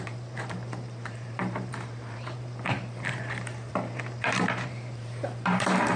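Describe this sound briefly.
Plastic toy train track pieces clicking and knocking as they are handled and fitted together: a few scattered clicks.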